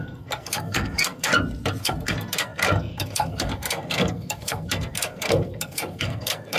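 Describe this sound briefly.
Original-style ratchet bumper jack being pumped by its handle to lift a 1960 Ford Galaxie Starliner by its rear bumper.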